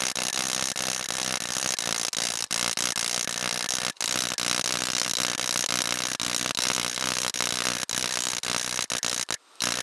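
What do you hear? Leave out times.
Hammer blows on a thin fine silver cup held over a steel stake during raising, sped up so the strikes run together into a fast, ratchet-like clicking.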